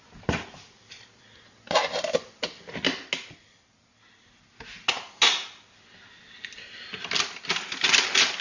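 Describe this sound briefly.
A metal spoon scraping and tapping yogurt out of a plastic tub into a glass blender jar, with several sharp ringing clinks.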